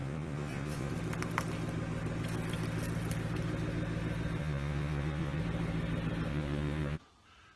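Ford Mustang engine idling steadily, a low even rumble with no revving, cutting off abruptly about seven seconds in.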